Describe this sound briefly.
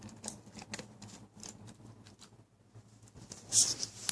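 German shepherd crunching dry kibble.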